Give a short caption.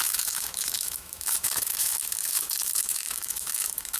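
Clear plastic shrink-wrap being torn and peeled off a Blu-ray case, crinkling and crackling irregularly.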